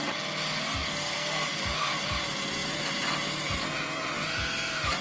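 Die grinder with a small abrasive disc grinding the steel body of a Toyota AE86 to strip rust and paint. It runs at a steady whine that wavers slightly in pitch as the disc bears on the metal.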